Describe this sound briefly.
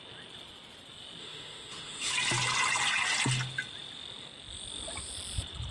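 Water poured from an enamel mug into a narrow-necked metal water pot, two pours.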